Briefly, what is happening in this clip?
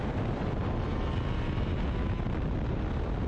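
Shifter go-kart's two-stroke engine at full throttle, its pitch climbing steeply and dropping back again and again as the kart accelerates and is shifted through its gears, over a steady rush of wind noise.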